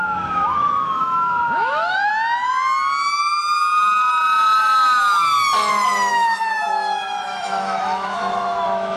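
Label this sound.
siren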